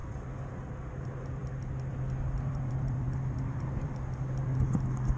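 Spinning reel's drag ticking slowly, about three or four clicks a second, starting about a second in, as line is pulled off slowly, which the angler takes for a snag of seaweed rather than a fish. A steady low hum runs underneath.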